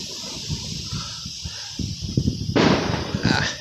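Distant aerial fireworks going off: a quick, irregular string of low, muffled pops and booms, with one louder bang a little under three seconds in.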